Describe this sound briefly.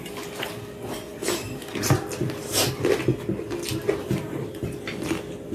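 Close-up eating sounds: biting and chewing on crispy pata, deep-fried pork leg, with irregular crisp crackles from the fried skin, over a faint steady hum.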